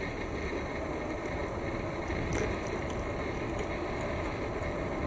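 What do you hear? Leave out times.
Steady rush of wind and tyre noise from a moving bicycle.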